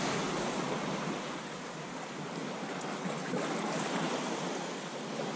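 Calm sea washing gently against the rocks of a stone breakwater: a steady hiss of small waves.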